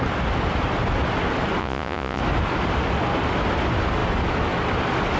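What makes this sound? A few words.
vehicle engine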